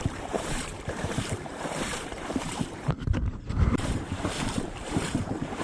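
Water sloshing and splashing around the legs of a person wading step by step through a shallow river, in uneven surges with a short lull about halfway through, with wind buffeting the microphone.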